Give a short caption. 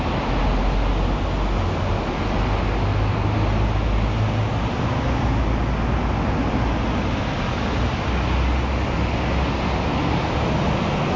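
Steady hiss of falling rain, with a low rumble underneath that swells and fades several times.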